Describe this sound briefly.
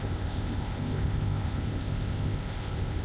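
Island Packet 420 sailboat's inboard diesel engine running steadily under way, a continuous low drone with faint thin steady tones above it.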